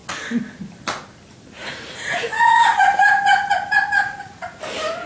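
A woman laughing in high-pitched giggles: a short laugh at the start and a longer run of giggling from about two seconds in.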